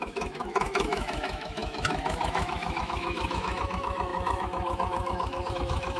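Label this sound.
tractor engine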